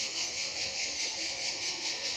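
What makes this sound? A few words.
insects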